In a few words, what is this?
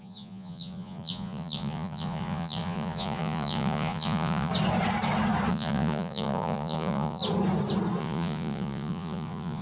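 chick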